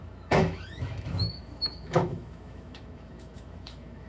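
Interior door being opened: a sharp loud click of the handle and latch about half a second in, a brief high squeak, then two more knocks as the door swings open.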